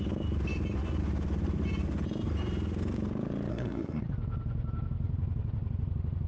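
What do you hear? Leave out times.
KTM RC200's single-cylinder engine through an SC-Project aftermarket exhaust, loud, revving up and easing off again and again while riding.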